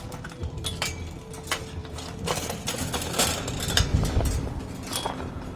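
Scattered light metallic clinks and rattles from a chain-link gate's hanging chain and latch as the gate is handled and opened.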